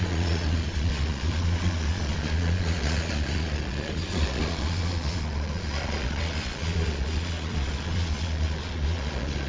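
Freight train of covered hopper cars rolling past: a steady low rumble of steel wheels on the rails, with a few faint clicks over rail joints.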